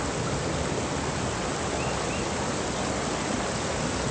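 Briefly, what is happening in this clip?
Steady rush of a wide, fast stream pouring over boulders in small cascades and mini-waterfalls.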